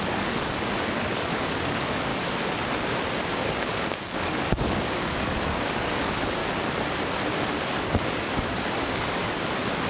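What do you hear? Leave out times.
Distant fireworks display: scattered faint booms and sharp pops from bursting shells over a steady, loud hiss.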